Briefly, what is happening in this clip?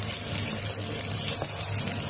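Fried rice sizzling in a hot pan while being stirred and turned with a wooden spatula, a steady frying hiss with a few light scrapes, over a steady low hum.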